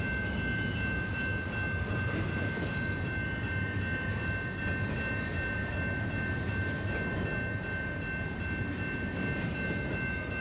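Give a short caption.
CPKC double-stack intermodal freight train rolling steadily past a grade crossing.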